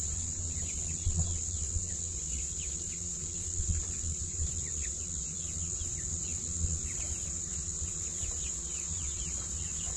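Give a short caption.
Steady high-pitched drone of summer insects, with occasional soft calls and peeps from young chickens foraging, over a low rumble.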